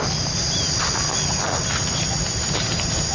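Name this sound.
insects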